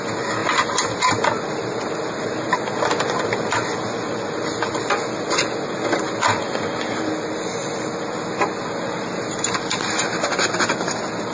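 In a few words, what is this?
handling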